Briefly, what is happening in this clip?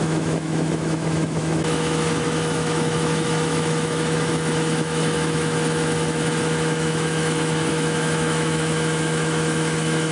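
Motorboat engine running at a steady speed: a loud, even drone that holds one pitch.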